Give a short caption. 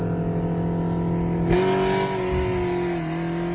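BMW G80 M3 Competition's twin-turbo inline-six heard from inside the cabin.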